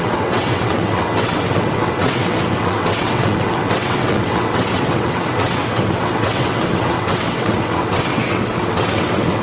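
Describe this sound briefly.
Horizontal pouch form-fill-seal packing machine with an auger powder filler running on test.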